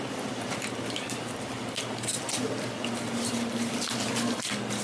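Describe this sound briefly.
Hand mixing chicken leg pieces in a thick yogurt marinade in a stainless-steel bowl.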